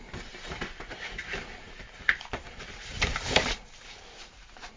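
Thin cardboard wraparound being handled and slid around a hardcover book: cardboard rustling and scraping against the book, loudest about three seconds in.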